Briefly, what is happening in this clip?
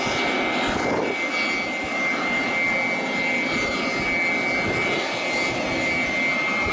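Air Tractor AT-802's turboprop engine running as the plane taxis.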